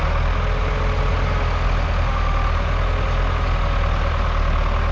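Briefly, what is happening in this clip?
A 1991 Ford 6410's 4.4-litre four-cylinder diesel engine running steadily under load as the tractor pulls a two-furrow reversible plough through the ground.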